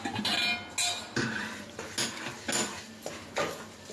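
Wooden spatula stirring a thick besan and sugar-syrup mixture in a metal kadai, knocking and scraping against the pan about six times.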